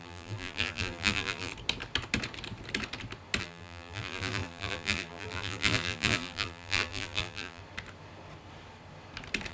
Old Sarum, Salisbury, UK - 061 working